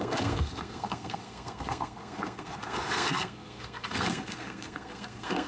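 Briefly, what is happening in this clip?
Hands unwrapping and opening a Topps Chrome trading card box: plastic wrap and cardboard tearing, rustling and scraping in several short bursts.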